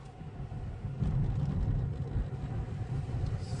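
Car engine and road rumble heard from inside the cabin while driving, growing louder about a second in as the car picks up speed.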